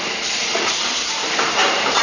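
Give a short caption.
Automatic brick-bag vacuum packing machine running.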